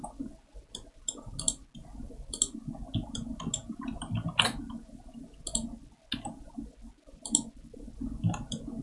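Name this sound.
computer mouse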